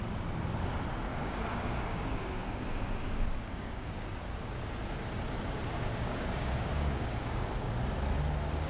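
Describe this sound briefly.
Engines of a line of stopped police cars running, with road traffic noise under a steady hiss.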